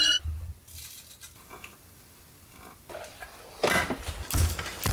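A whistling stovetop kettle's steady, high whistle cuts off abruptly in the first half-second. After a quiet stretch, a handful of sharp clicks and knocks come about half a second apart near the end, as a glass pour-over coffee brewer and cup are handled on a wooden counter.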